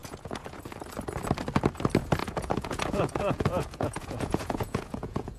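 Many rapid, overlapping footfalls on hard ground, a troop arriving at speed.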